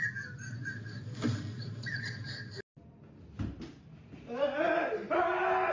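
A high-pitched, whistle-like squeal that dips and rises again over about three seconds, then cuts off. About a second later, loud yelling voices start.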